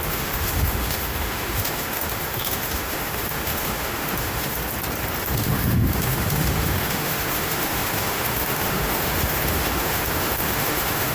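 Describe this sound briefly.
Steady rain falling on wet pavement and roofs, with close drops ticking.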